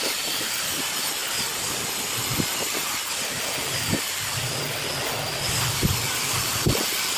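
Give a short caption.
Handheld angle grinder with an abrasive disc running steadily against the rusty, paint-flaked metal housing of a plate compactor, stripping it down.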